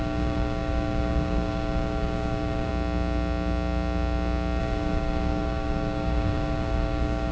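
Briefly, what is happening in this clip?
Steady electrical hum with many overtones, unchanging throughout, heard in place of a soundtrack on a silent film transfer.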